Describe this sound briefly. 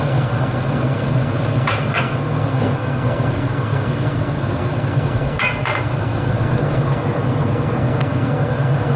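Steady hum of a busy street-food stall's kitchen, with a few sharp clinks of metal utensils or dishes scattered through it.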